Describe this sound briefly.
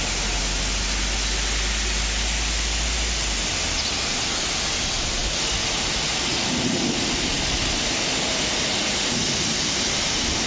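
Automatic gantry car wash spraying water jets over a car: a steady hiss of spray.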